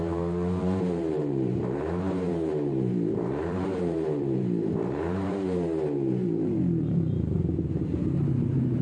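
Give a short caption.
Suzuki Satria FU 150 fuel-injected single-cylinder engine, breathing through an SKR full-system racing exhaust, revved hard in neutral.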